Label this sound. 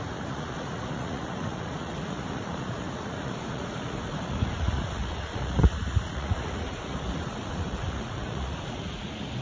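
spillway water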